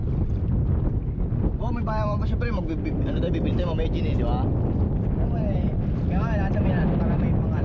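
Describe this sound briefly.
Wind buffeting the microphone over a steady low rush of open water around a small boat, with men's voices calling out briefly now and then.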